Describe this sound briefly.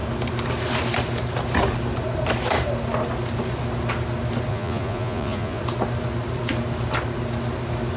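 Papers and file folders being handled in a filing drawer.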